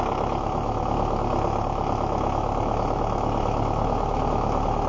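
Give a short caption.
Zetor Proxima 105 Plus tractor's four-cylinder diesel engine running steadily while driving, heard close up.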